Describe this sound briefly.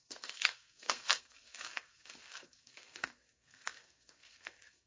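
Bare hands crushing and crumbling blocks of gym chalk: irregular dry crunches and crackles.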